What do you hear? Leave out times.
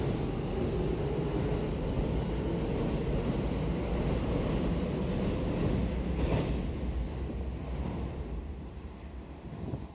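Keikyu 1500-series electric train pulling away from a station.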